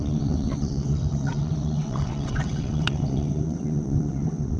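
Steady high-pitched insect chorus from the riverbank trees, with a few sharp clicks and taps from trotline gear being handled in a plastic kayak, the loudest about three seconds in.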